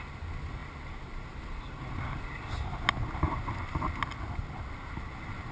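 Low steady rumble of road and engine noise inside a moving car's cabin, with a few faint clicks about two and a half to three and a half seconds in.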